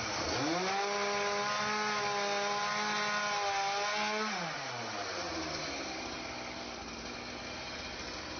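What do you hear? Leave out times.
Two-stroke chainsaw cutting into an old couch.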